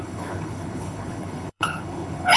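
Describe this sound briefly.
Alexandrine parakeet calling.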